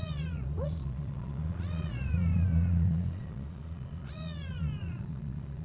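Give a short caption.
A small stray kitten meowing over and over, crying for food.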